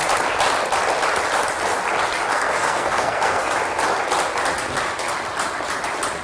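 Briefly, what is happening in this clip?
Audience applauding.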